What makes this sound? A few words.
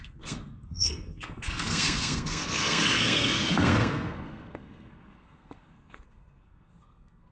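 noise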